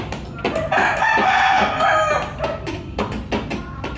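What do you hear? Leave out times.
Child beatboxing into a cupped hand.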